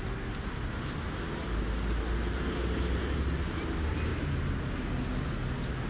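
City street traffic: a steady low rumble of vehicle engines and tyres, growing heavier about one and a half seconds in as a large vehicle passes close by.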